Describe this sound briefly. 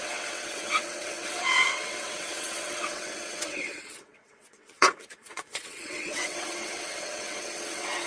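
Woodturning lathe running with a steady whine while a hand-held cutting tool scrapes a spinning brass bar.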